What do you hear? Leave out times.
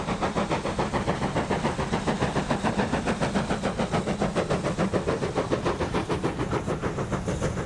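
Steam locomotive working hard, its exhaust beating in a steady rhythm throughout.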